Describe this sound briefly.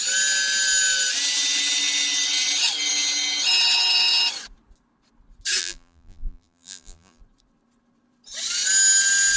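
Cordless drill spinning a small diamond hole saw into brick, a steady high whine with several tones.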